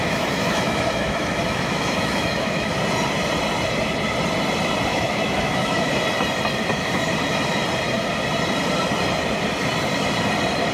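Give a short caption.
Electric-locomotive-hauled freight train approaching and passing.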